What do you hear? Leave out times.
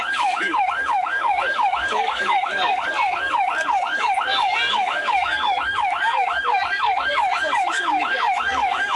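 Emergency vehicle siren in a fast yelp.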